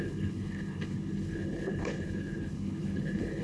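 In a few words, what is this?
tape recorder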